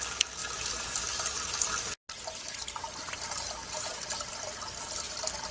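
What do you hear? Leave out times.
Water running steadily from a hose into a shallow metal tub, splashing on the water's surface.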